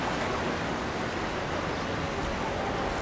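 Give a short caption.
Steady rush of ocean waves and churning water in a windy inlet, with wind buffeting the microphone.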